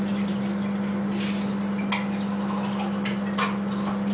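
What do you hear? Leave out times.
A 700-watt microwave oven running at full power with a steady low hum, cooking a bowl of cake batter. Scattered faint ticks and crackles sound over the hum.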